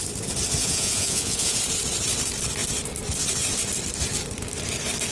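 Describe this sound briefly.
Coarse ground black pepper rattling in a shaker bottle as it is shaken steadily over a raw brisket: a dense, dry, maraca-like rattle with a few short breaks.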